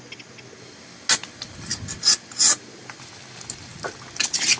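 Metal spatula scraping against the bottom and sides of a metal cooking pan while stirring a thick vegetable curry. A few short scrapes, with a quick cluster near the end.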